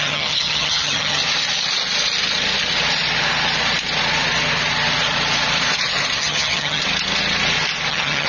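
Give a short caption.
Small engine of a walk-behind two-wheel tractor running steadily, driving a flail mower that shreds leafy branches and dry grass. There is a constant hum with a noisy rush of the chopping rotor over it.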